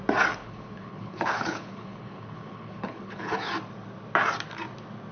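A spoon stirring soup in a stainless steel pot, scraping against the pot in about five short strokes, roughly one a second.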